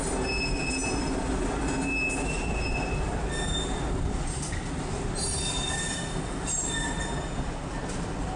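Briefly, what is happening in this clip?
Freight train hauled by a TEM2 diesel shunting locomotive rolling past, with a steady low rumble. High-pitched metallic squeals from the wagons' wheels on the rails come and go over it.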